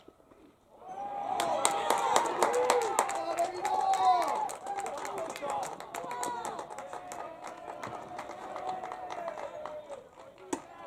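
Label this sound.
crowd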